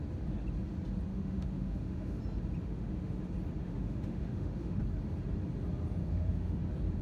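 Airbus A320 cabin noise in flight, heard from a window seat beside the wing: a steady, low rumble of the jet engine and airflow.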